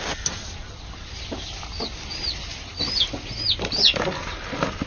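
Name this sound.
chicken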